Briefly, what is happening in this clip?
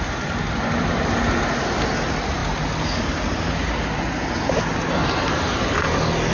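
Riding noise from an electric-assist bicycle: wind over the microphone and tyres on the road surface.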